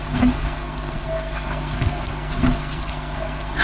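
Mostly quiet, with two short, soft sticky clicks about two seconds apart as white slime is stretched and pulled between the hands.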